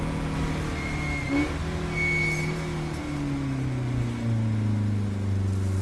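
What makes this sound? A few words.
race car engine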